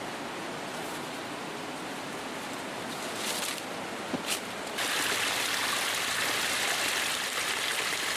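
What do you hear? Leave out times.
A forest creek rushing, a steady wash of water.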